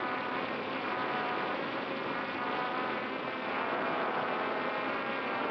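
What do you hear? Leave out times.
Small FPV multirotor drone's electric motors and propellers buzzing in flight, heard close from its onboard camera: a many-toned whine that keeps shifting up and down in pitch.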